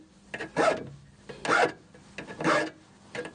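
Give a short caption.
Hand file rasping across the steel teeth of a Japanese ryoba pull saw in short, even strokes, one after another in a steady rhythm, as the teeth are resharpened one by one.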